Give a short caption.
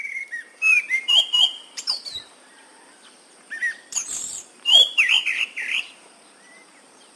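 Orange-banded thrush (Timor ground thrush) singing.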